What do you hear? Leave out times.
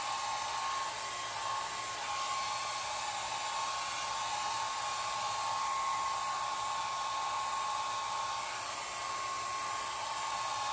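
Small handheld hair dryer blowing steadily, its motor giving a thin steady whine over the rush of air.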